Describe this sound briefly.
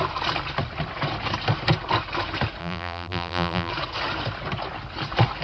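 Hand-lever agitator washing machine with a stainless steel tub, sloshing water with irregular knocks as the lever is pumped back and forth.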